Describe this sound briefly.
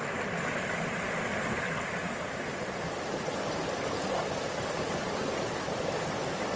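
Small mountain creek rushing and splashing over rocks in a steady flow.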